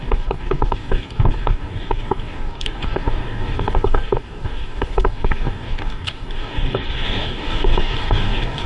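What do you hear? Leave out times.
Onboard sound of a bicycle riding a bumpy dirt track: rattles and knocks as the bike and camera mount jolt over the ground, over a low wind rumble on the microphone.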